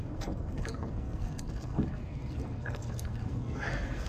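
Wind rumbling on the microphone and lake water lapping against a kayak hull, with scattered light clicks and a short splash near the end.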